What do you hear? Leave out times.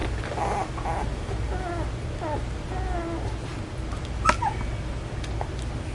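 Young standard poodle puppies whimpering and squeaking in a string of short, wavering cries over a steady low hum.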